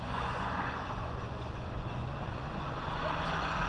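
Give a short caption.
Car driving, heard from inside the cabin.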